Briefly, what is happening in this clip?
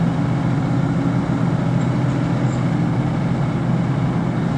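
Diesel engine of a large tracked BZI Xtreme telehandler running steadily.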